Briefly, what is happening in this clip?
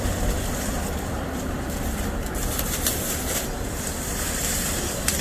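A steady low outdoor rumble, with scattered small clicks and rustles of leaves and twigs as lychees are picked by hand from the tree.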